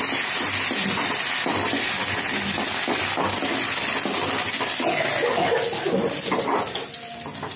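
Chopped onions, green chillies and curry leaves sizzling in hot oil in an aluminium kadai, with a steady hiss. A metal ladle stirs them, scraping and clicking against the pan.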